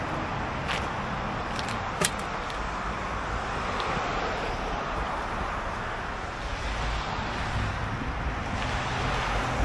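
Steady rush of road traffic passing on a nearby highway, a continuous low rumble of tyres and engines, with a couple of faint clicks about a second and two seconds in.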